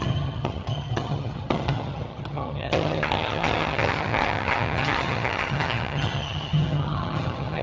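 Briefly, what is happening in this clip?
Badminton play: sharp racket hits on the shuttlecock, shoe squeaks and footfalls of the players on the court mat, with background voices.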